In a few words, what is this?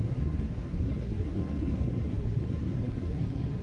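rumble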